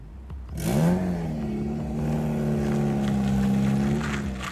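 Suzuki Swift's petrol engine revs up sharply about half a second in and is held at steady high revs, easing off briefly before rising again near the end.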